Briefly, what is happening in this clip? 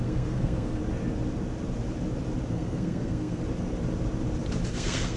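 A steady low machine hum, like a running fan or motor.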